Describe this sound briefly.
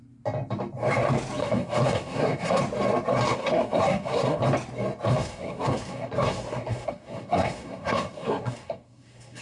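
Small block plane shaving the edge of a wooden bass neck blank in quick, repeated scraping strokes. The strokes stop briefly a few times.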